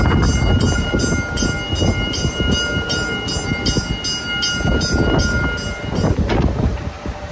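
Tram crosswalk warning signal sounding: a steady high multi-note tone with a rapid pulsing chime, about three pulses a second, that stops about six and a half seconds in. A gusty low rumble runs underneath.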